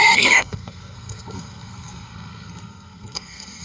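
A man clears his throat once, briefly, right at the start, followed by a steady low hum of the vehicle cabin.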